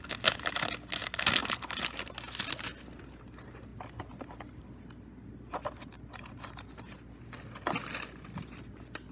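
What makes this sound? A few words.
cellophane wrapper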